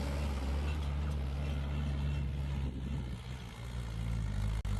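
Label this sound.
tractor engine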